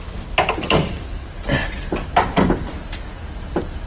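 Things being handled in a car's open boot: about half a dozen light, irregular knocks and clunks.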